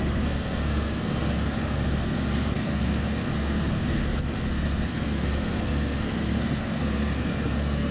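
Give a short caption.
Boom truck's engine running steadily.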